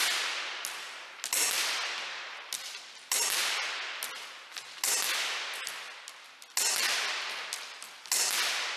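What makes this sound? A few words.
airsoft pistol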